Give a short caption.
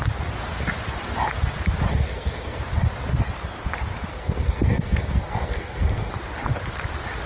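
Footsteps of a person walking along a lane.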